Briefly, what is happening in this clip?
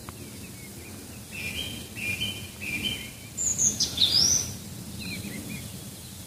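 Songbirds singing in woodland.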